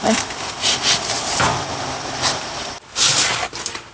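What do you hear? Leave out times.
Scattered rustles and light knocks of people moving about.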